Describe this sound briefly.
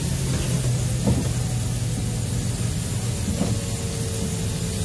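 Inside a moving LiAZ 5292.22-01 city bus: its MAN compressed-natural-gas engine and drivetrain running with a steady low rumble of road and tyres.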